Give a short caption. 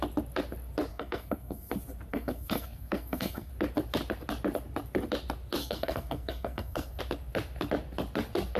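Tap shoes' metal taps striking a thin wooden board laid on the ground.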